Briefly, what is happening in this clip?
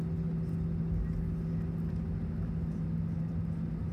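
Cabin noise inside an Airbus A320 rolling out and taxiing after landing: a low rumble of wheels and engines that eases as the aircraft slows.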